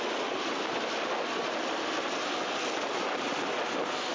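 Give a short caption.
Diesel-electric freight locomotive's engine running as it passes.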